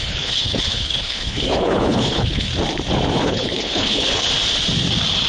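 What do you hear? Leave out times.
Skis carving down a groomed slope: the hiss of the edges on the snow swells and fades with each turn.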